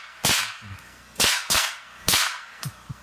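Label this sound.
gunshot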